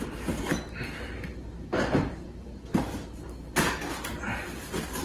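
Cardboard box being cut open along its sealing tape and its flaps handled. There are scraping sounds and a few separate sharp knocks, roughly a second apart.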